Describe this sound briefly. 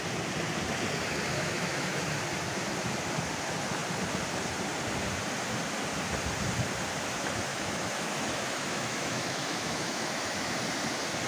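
Bayad waterfall's steady rushing water, a continuous even roar of falling water and its stream that grows gradually louder.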